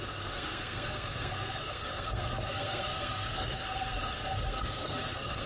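Shredded cabbage sautéing in a hot pot, a steady sizzle and hiss, as it is stirred with a silicone spatula; soft knocks of the spatula in the pot about two seconds in and again near the end.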